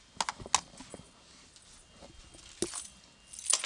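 A few scattered light clicks and taps, about five in all, with a small cluster near the end, over a quiet room background.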